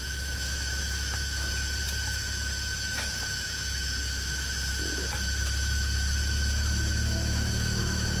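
Steady, high-pitched drone of forest insects, with a few light clicks, the sharpest about five seconds in, from hands working the string of a bamboo crossbow trap.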